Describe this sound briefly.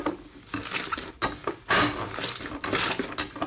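Hands kneading and squeezing slime: rapid crackling, crinkling and popping.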